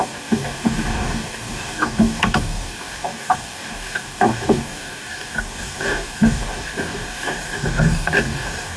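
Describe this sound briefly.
Irregular knocks, clicks and low thuds on a small boat drifting on the water, from people moving about and handling fishing gear aboard.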